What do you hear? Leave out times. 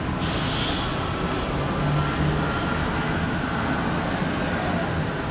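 Car interior noise while driving slowly.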